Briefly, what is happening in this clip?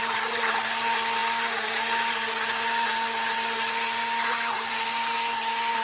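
Handheld immersion blender motor running at a steady pitch, its blade churning and puréeing chunks of cooked butternut squash soup in a pot.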